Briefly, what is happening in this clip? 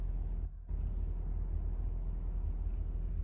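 Wind buffeting the microphone.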